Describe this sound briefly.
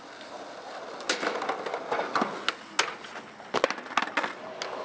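Skateboard wheels rolling on a concrete sidewalk, growing louder, with a series of sharp clacks as the tail pops and the board slaps and clatters on the ground.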